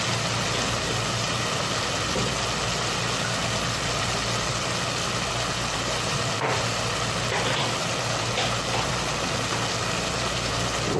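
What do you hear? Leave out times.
Chicken hearts, onion and garlic cooking in soy sauce and vinegar in an aluminium pot: a steady sizzle with a few sharp pops scattered through, as the vinegar cooks off.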